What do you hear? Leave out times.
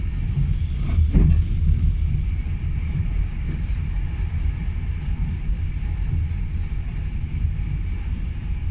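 Cabin running noise of a Class 390 Pendolino electric train at speed: a steady low rumble from the wheels on the track, with a faint steady high whine.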